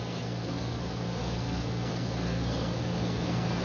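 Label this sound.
boat engine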